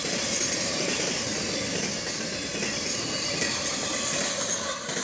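Florida East Coast Railway intermodal freight cars carrying truck trailers rolling past at close range: a steady rumble and clatter of steel wheels on the rails.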